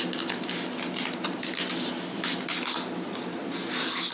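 A paper strip being folded and creased by hand: crisp rustles and crackles, a few louder ones about two and a half seconds in and near the end.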